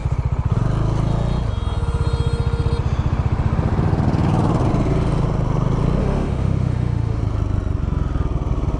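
Bajaj Dominar's single-cylinder engine running steadily under the rider, its pitch rising and falling a few times with the throttle.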